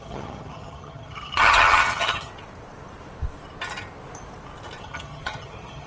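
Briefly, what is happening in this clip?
Light clinks and knocks of glass and dishes being handled.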